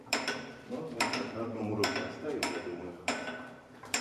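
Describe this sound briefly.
Old hand-cranked ammunition hoist mechanism being worked.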